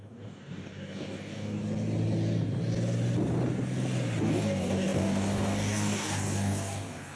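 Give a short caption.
DAF Dakar rally truck's diesel engine running hard through soft sand.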